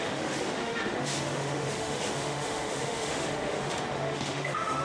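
Rubbing and handling noise on a handheld camera's microphone, with a few sharp clicks, over a steady low hum.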